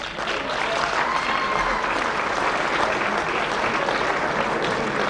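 Audience applauding steadily, starting right after a placing is announced.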